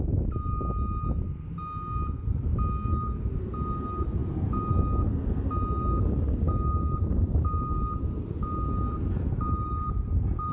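Rear-loader garbage truck reversing: its back-up alarm gives a single-pitched beep about once a second, starting about half a second in. Under the beeps is the steady low rumble of its diesel engine.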